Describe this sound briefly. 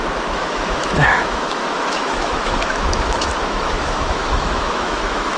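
Steady rush of the Tellico River's pocket water flowing over rocks.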